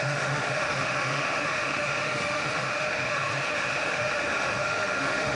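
Snowmobile engine running at a steady cruising speed, a constant, even drone while the sled travels along a groomed snow trail.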